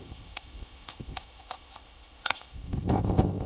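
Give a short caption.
Camera handling noise as the camera is repositioned: scattered sharp clicks and taps.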